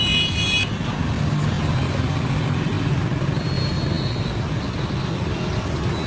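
Busy road traffic: motorcycle and car engines rumbling steadily, with a vehicle horn honking for about a second near the start and fainter horns sounding later.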